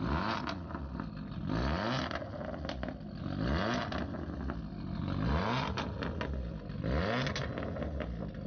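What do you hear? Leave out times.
Fiat 500 Abarth's 1.4 turbocharged four-cylinder revved repeatedly at standstill through a titanium aftermarket exhaust, the pitch rising and falling with each rev.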